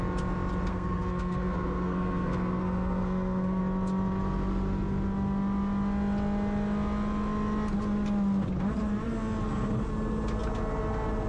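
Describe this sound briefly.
Toyota AE101's 4A-GE 20-valve 1.6-litre naturally aspirated four-cylinder at high revs on track, heard from inside the cabin.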